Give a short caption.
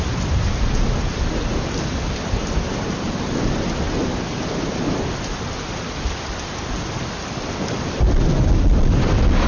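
Steady rain with thunder rumbling.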